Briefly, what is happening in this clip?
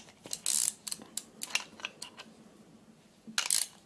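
Metal tooling being handled.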